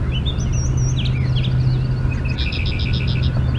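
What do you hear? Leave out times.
Songbirds chirping and calling throughout, with a rapid trill repeated a few times, over a steady low hum.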